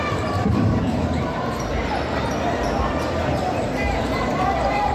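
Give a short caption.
Basketball being dribbled on a hardwood gym floor in a large, echoing hall, over a steady babble of crowd voices and shouts.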